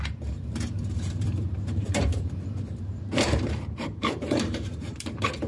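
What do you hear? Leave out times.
Metal clinking and clanking, many irregular knocks of metal parts or tools under the car, over a low steady hum.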